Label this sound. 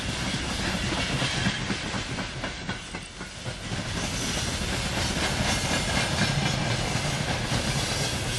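freight train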